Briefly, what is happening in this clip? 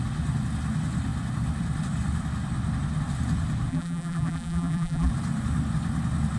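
Combine harvester running as it cuts rice, a steady engine and machinery drone that slowly grows louder as the machine comes closer.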